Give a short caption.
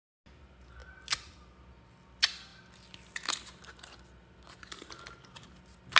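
Thin plastic slime tub handled and squeezed: a series of sharp plastic clicks and crackles.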